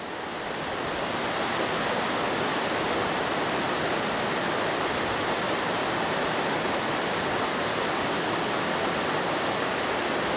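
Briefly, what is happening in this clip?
A mountain river swollen after two days of rain, rushing steadily over rocks and a small cascade.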